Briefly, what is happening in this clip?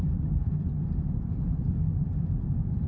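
Steady low road rumble inside a moving car.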